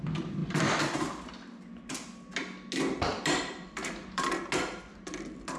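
Irregular knocks, clicks and clatter of a walk-behind lawn mower being handled, its handle and frame knocking, about a dozen sharp hits with the loudest about half a second in.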